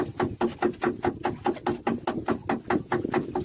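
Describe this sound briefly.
Knife chopping fish bait on a wooden board.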